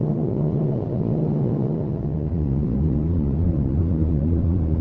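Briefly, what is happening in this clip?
Boeing 737's jet engines heard from inside the cabin in flight: a loud steady rush with a low steady hum beneath it.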